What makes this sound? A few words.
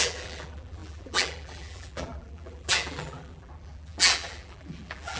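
fight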